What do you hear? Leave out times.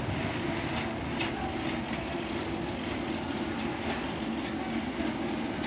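Goliath roller coaster train rumbling and clattering along its track.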